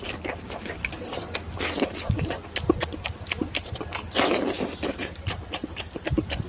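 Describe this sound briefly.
Close-miked eating.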